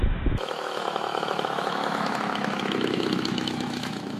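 A brief burst of wind buffeting the microphone on a speeding boat, then, after a cut, the engine of a radio-controlled aerobatic biplane droning steadily as the plane comes in low to land.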